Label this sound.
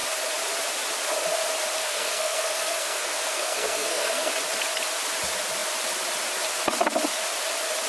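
swimming pool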